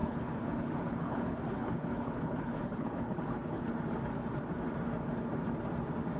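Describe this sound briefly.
Steady road and engine noise of a car driving on a highway, an unbroken rumble with a faint hum.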